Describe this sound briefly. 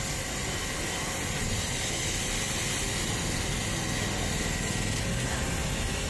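Pressure washer running, its water jet spraying steadily on a fat bike's frame and tyres with an even hiss.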